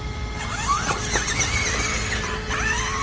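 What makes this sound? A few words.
RC car motor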